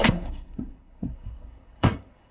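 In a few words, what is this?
golf shot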